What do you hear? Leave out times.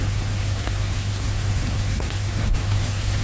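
Steady hiss and low hum of an old optical film soundtrack.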